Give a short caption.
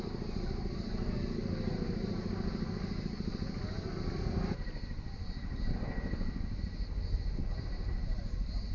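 Firefighting helicopter with an underslung water bucket flying nearby.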